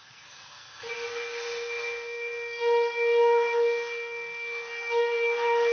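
Hechtyphon and microtone-duplex improvisation opening with one long steady note at a fixed pitch. The note enters about a second in over a breathy hiss and swells louder a few times.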